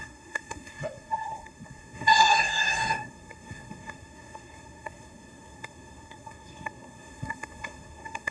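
A cat meowing: two short calls, then about two and a half seconds in one loud meow lasting about a second on an even pitch. Faint scattered ticks and taps around it.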